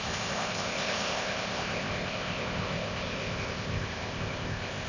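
Lifeboat's diesel engines running steadily at low speed, a deep even hum over a wash of noise.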